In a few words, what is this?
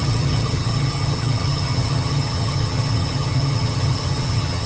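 hum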